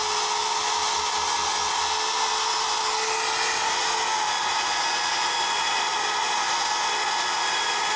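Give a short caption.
Bosch corded drill running steadily with a buffing wheel in its chuck, polishing the steel axe head. It gives a steady motor whine.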